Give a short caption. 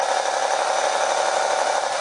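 MCI D4500 coach's Detroit Diesel Series 60 engine and Allison B500R transmission running steadily, heard from inside the bus.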